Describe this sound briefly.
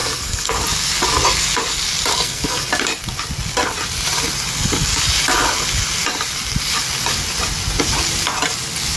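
A spatula stirring vegetables and moong dal frying in a pan, with frequent irregular clicks and scrapes against the pan over a steady sizzle.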